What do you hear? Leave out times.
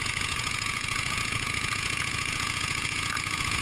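Vintage motorcycle engine running steadily under way, picked up by the on-board camera together with a constant rush of wind noise.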